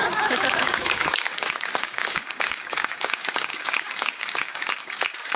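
Audience applauding at the end of a brass band piece. After about a second and a half the clapping thins to scattered single claps.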